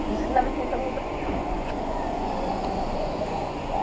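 Go-kart engines running out of sight at a distance, a steady drone inside a covered parking-garage track, with faint voices mixed in.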